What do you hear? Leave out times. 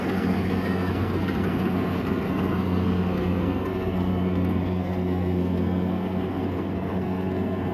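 Kubota DC-70 combine harvester's diesel engine running steadily under harvesting load, a constant low hum that slowly fades as the machine moves away.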